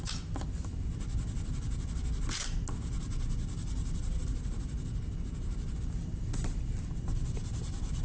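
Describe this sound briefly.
Colored pencil working on paper: scattered light scratches and a few sharp taps.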